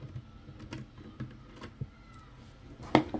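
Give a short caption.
Scattered small clicks and taps of a screwdriver and the metal-and-plastic external antenna mount being worked loose from a mini PC chassis.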